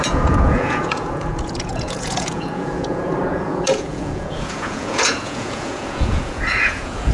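A metal ladle scooping and pouring bean cooking liquid in a large aluminium pot, the liquid splashing and dripping. A sharp metal click about four seconds in and another clink a second later, then a couple of low thumps near the end.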